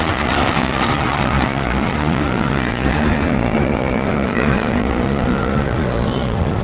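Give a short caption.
Blue Streak, a Philadelphia Toboggan Coasters wooden roller coaster: a train rumbling and clattering along its wooden track as it passes, fading gradually as it moves away.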